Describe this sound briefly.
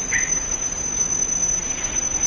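Steady high-pitched drone of an insect chorus.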